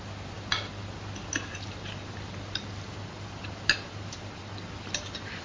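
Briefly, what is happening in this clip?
Cutlery clicking and scraping on dinner plates in scattered light ticks.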